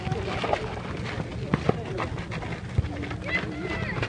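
Voices of several people calling out across an outdoor football pitch, not close to the microphone, with a few short sharp knocks among them.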